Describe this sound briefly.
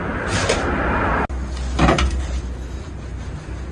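Thin metal spatula tapping and scraping against a flat metal griddle as dorayaki pancakes are lifted and flipped.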